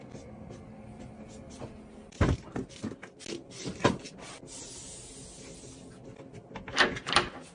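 Close-up handling noises: a handbag is set onto a closet shelf with several soft knocks and rubbing, then clothes hangers knock and slide along a rail near the end.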